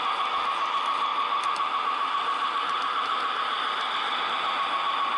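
Model train running along the track, heard from a camera riding on it: a steady mechanical whirr with a strong high whine, and a few faint clicks from the wheels on the rails.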